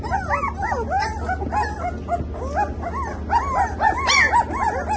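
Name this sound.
puppy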